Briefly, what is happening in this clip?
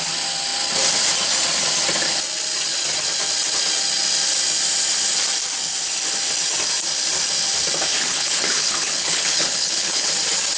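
Meccano marble machine running: glass marbles clicking and rattling against its metal strips, wheels and ramps over a steady mechanical whir, a continuous dense clatter.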